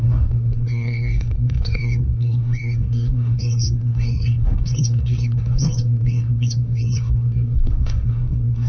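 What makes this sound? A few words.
bird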